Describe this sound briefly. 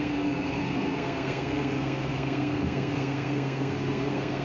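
Three-spindle woodworking CNC router running, with a steady machine hum and the noise of its spindle cutting a wood panel.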